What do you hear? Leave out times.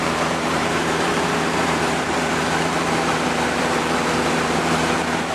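Cessna light aircraft's engine and propeller running steadily in flight, heard inside the cabin with loud airflow noise.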